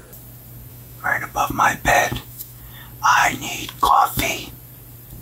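A man whispering: two short whispered phrases, about half a second in and about two and a half seconds in, over a faint steady hum.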